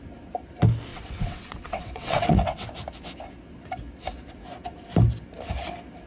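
Handling noise from a small Hertz S8 DSP unit being set down, slid and turned over on a desk mat: rubbing and scraping with a few sharp knocks, the loudest about two and four and a half seconds in.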